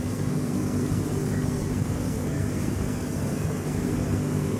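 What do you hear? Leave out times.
Superdong IV high-speed ferry's diesel engines running in a steady low drone while it manoeuvres into its berth, with a constant rushing noise over it.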